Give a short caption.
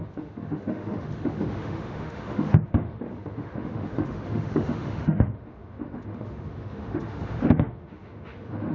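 Aerial fireworks shells bursting.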